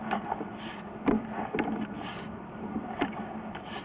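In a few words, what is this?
sewer camera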